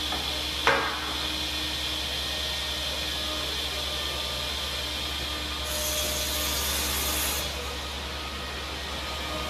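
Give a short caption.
Altendorf F45 ELMO sliding table saw running steadily, its blade cutting wood panels.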